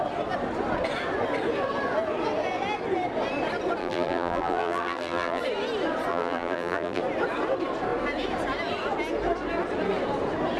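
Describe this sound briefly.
Many children's voices chattering and talking over one another, with no single clear speaker.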